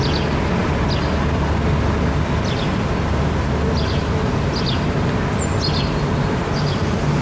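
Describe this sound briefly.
Steady low rumble of distant traffic.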